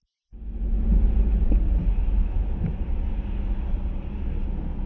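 Car driving noise picked up inside the cabin by a dashcam: a steady low engine and road rumble. It cuts in suddenly about half a second in.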